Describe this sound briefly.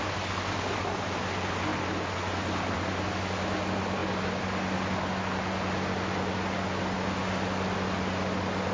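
Rotochopper B66 wood grinder and a CAT 320E excavator running, a steady loud machine noise with a low hum as scrap wood is fed in and ground.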